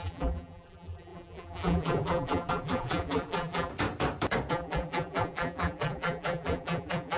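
Hammer blows on the sheet metal of a Honda car door, beating out a dent. A single knock comes near the start, then from about one and a half seconds in rapid, even hammering at about five blows a second.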